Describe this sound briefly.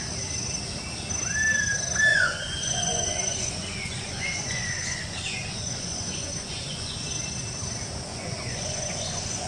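Birds calling and chirping in the trees.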